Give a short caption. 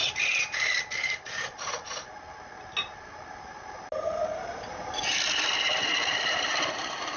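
A turning chisel cutting into spinning wood on a lathe, a rasping shaving sound.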